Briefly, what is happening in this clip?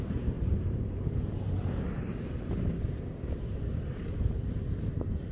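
Steady low rumble of vehicle and road noise while riding through city traffic.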